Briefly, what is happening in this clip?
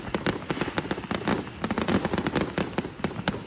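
Fireworks finale.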